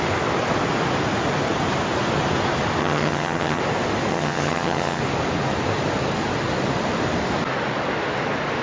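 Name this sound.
running water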